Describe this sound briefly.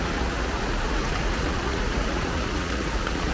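Steady rushing noise of heavy rain and a swollen, flooding urban stream.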